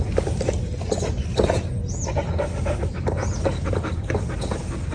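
A dog panting, with quick, uneven breaths that repeat throughout.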